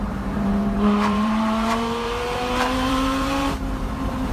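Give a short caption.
Lamborghini Gallardo LP570 Superleggera's 5.2-litre V10 through a straight-piped, decatted Larini exhaust, heard from inside the cabin while driving.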